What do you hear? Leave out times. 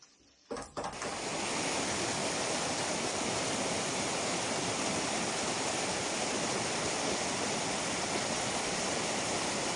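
Steady, unbroken rush of a fast-flowing river running over rocks.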